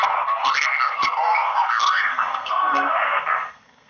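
Voices over a jail telephone line, thin and band-limited and not made out as words, with several sharp clicks on the line.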